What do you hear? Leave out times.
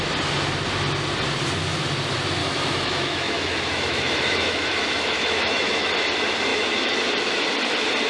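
V/Line N-class diesel-electric locomotive, with an EMD 12-cylinder two-stroke engine, running past at speed hauling a passenger train.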